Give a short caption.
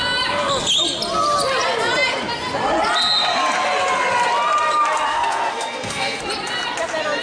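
Basketball game sounds in an echoing gym: a ball dribbling on the hardwood court.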